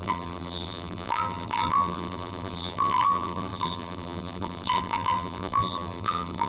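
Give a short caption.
A few sharp clicks.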